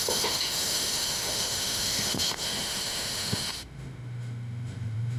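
Hot oil sizzling loudly in a pressure cooker as wet ground paste and yogurt hit the fried onions, with a couple of spoon clinks. The sizzle cuts off suddenly about three and a half seconds in, leaving only a faint low hum.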